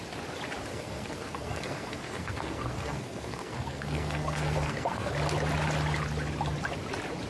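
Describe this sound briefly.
Small lake waves lapping and splashing against shoreline rocks.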